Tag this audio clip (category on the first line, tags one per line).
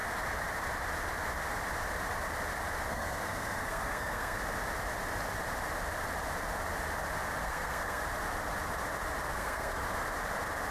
Soundscapes > Nature
natural-soundscape
meadow
field-recording
raspberry-pi
alice-holt-forest
phenological-recording
nature
soundscape